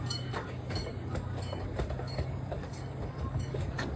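Small amusement-park train riding along, with a steady low engine drone and sharp clicks and knocks from the wheels and cars every few tenths of a second.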